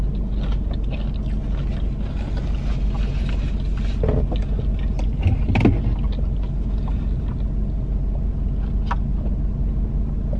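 Steady low hum of a parked car running, heard from inside the cabin, with a few faint mouth and eating sounds and one sharp click about six seconds in.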